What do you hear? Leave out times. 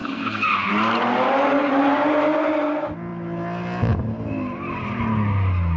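BMW 320i E30 rally car's straight-six engine revving hard, its pitch swinging up and down repeatedly as the car is drifted through tight bends, with tyres skidding. It comes as several separate passes, each broken off suddenly.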